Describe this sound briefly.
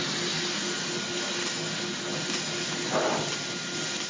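Preco CNC laser cutting system running: a steady hiss of moving air over a constant hum.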